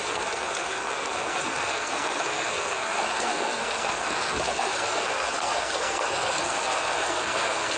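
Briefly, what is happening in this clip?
River water flowing steadily over a low wall of piled river stones just below the surface.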